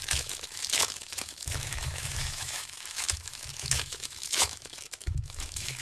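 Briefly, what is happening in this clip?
Foil wrappers of baseball card packs crinkling and tearing as the packs are ripped open and the cards handled.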